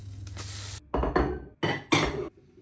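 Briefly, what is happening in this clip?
Kitchen cooking sounds: a utensil clattering and scraping in a frying pan, with dishes and cutlery clinking.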